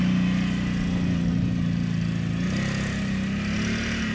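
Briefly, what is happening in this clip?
2005 Arctic Cat 650 ATV's single-cylinder four-stroke engine running as the quad is ridden, its pitch rising and falling with the throttle.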